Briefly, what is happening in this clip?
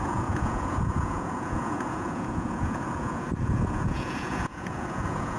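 Steady rushing wind in a snowstorm.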